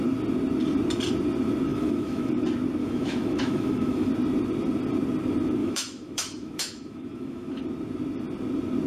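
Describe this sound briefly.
Blacksmith's hammer striking red-hot steel on an anvil in short groups of two or three ringing blows.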